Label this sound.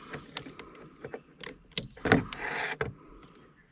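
birds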